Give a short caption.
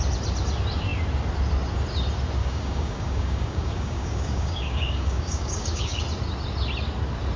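Birds chirping in many short, scattered calls, over a steady low rumble.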